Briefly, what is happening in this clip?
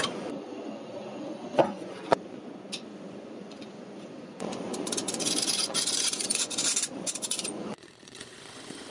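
Workshop sounds from brass trumpet parts being desoldered and worked with a handheld butane torch and hand tools, in short pieces that cut off abruptly. A long steady rushing noise forms the loudest stretch. Around it come scraping and rubbing on metal and a few sharp knocks.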